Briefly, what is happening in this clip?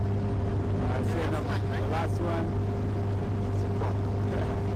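Motorboat engine running steadily at speed, a loud constant drone, with voices briefly over it a few times.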